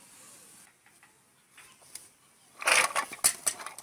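Cut radish strips poured from a steel plate into a steel bowl: a sudden rush of pieces clattering and sliding onto the metal about three seconds in, with a sharp knock of metal partway through.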